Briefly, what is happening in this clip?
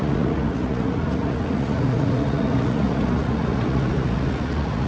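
City street ambience: a steady hum of traffic and idling engines, with a few faint footstep clicks.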